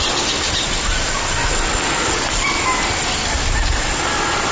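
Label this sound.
insects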